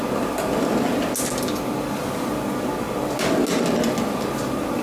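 Pizza wheel cutter rolling through thin almond-and-mozzarella dough on baking paper, a soft scraping with a light click; the loudest moment is a short cluster of knocks and scrapes about three and a half seconds in.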